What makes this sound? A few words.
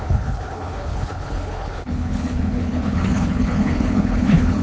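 truck engine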